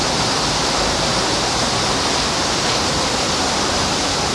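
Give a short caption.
A steady, even rushing noise with no breaks, brightest in the upper range.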